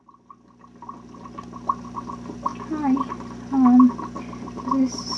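Small aquarium filter running: a steady hum with water trickling and a quick, irregular patter of bubbling. A person's voice comes in briefly about halfway through and again near the end.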